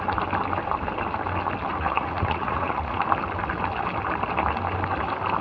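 A thin curry of yardlong beans, potato and dried fish simmering hard in a kadai: steady bubbling with dense small pops over a low hum. There is a short, louder noise near the end.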